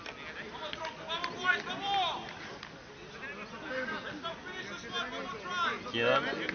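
Voices of several people talking at a distance, overlapping, no words clear.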